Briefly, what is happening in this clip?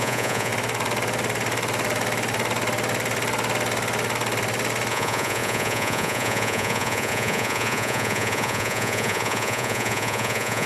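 Diesel engine of a Liebherr R 964B crawler excavator running steadily as it digs and loads a tipper truck, a constant engine drone with no let-up.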